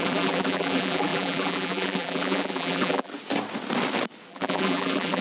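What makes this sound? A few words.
audio distortion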